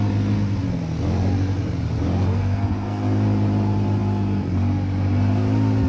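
ATV (quad bike) engine running under throttle while being ridden. Its pitch dips and climbs again a couple of times in the first few seconds as the throttle eases and opens, then holds steady.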